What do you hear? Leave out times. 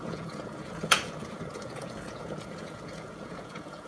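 A 1.8-litre Hoffen glass electric kettle at a rolling boil: a steady bubbling noise with a low hum.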